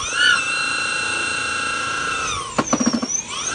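Electric bike's rear hub motor, run by an APT 96350 controller in its third speed mode, whining as the raised wheel spins free under throttle. The whine sags and climbs again in pitch as the throttle is eased and reopened, with a brief run of rapid ticks about two and a half seconds in as it slows.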